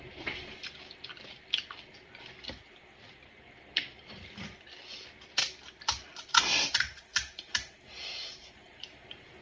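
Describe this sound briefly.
Close-up eating of pani puri: crisp puri shells crunching and wet mouth clicks while chewing, as many short, irregular crunches.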